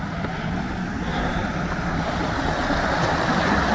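Mountain stream rushing, a steady even rush that grows slowly louder.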